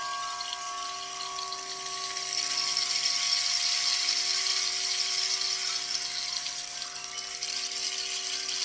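Sound-bath chime, struck just before, ringing on with several steady tones that slowly die away, under a high shimmering hiss that swells in the middle and eases off.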